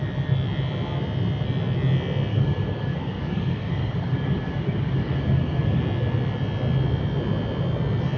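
Electric hair clippers running with a steady buzz as they cut a boy's hair.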